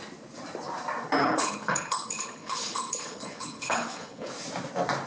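Laboratory glassware and metal apparatus being handled and set down on a bench: a quick run of clinks and knocks with short high rings, starting about a second in.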